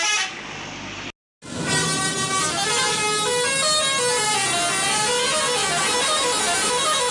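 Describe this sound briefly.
Telolet multi-tone bus horns playing quick stepping tunes, one loud burst after another.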